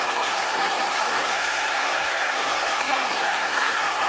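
Empty intermodal flat wagons of a freight train rolling past: steady wheel-on-rail noise with faint, drifting ringing tones above it.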